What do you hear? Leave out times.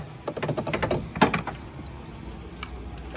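Metal hand tools clinking and knocking irregularly against engine parts as bolts are worked on during an engine refit.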